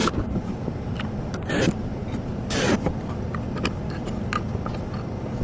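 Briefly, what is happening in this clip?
Cordless drill driving small screws into the wooden shelf pieces in short bursts, with clicks and knocks as the pieces are handled.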